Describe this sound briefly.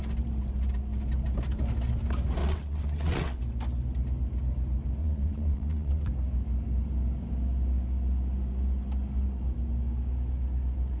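Chevrolet Blazer ZR2's engine running steadily at low speed while driving a snowy trail, with jangling and rattling.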